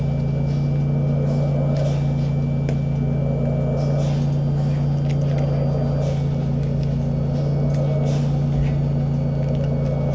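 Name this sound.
ventilator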